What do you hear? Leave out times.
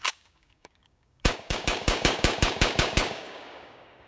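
Metal clicks of rounds being pushed from a steel stripper clip into an SKS rifle's magazine.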